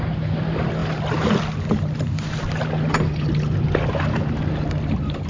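Yamaha EX WaveRunner idling steadily under wind noise on the microphone, with a few scattered knocks as someone climbs aboard a beached fibreglass sailboat.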